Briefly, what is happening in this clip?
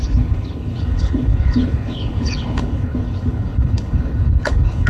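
Hands squishing, pressing and stretching a thick slime on a plastic plate: soft sticky squelches with a few sharp clicks and pops.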